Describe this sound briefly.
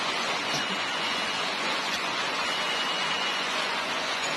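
Steady, even rushing noise with the character of heavy rain or falling water.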